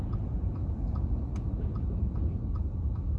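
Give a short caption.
Road and engine noise inside a moving car's cabin: a steady low rumble with a few faint clicks.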